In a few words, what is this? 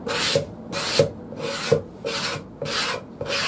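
blade scraping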